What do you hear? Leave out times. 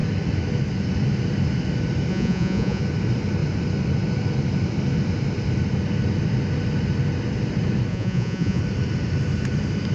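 Steady cabin noise of a jet airliner on final approach, heard inside the cabin: a low, even rumble of engines and airflow with a few faint steady whines above it.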